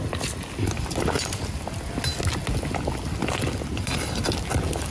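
Large pot of cow's-head broth boiling hard over a wood fire, with scattered soft pops and clicks over a low rumble, as foam is skimmed off with a perforated metal skimmer.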